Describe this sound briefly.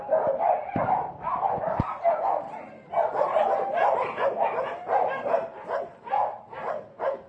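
Dogs barking.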